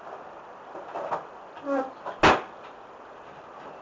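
A single sharp knock about two and a half seconds in, over steady hiss, with a brief squeak just before it and a couple of faint taps earlier.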